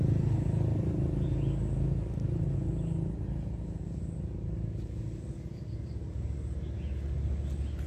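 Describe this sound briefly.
Low engine rumble of passing road vehicles, swelling and fading a few times.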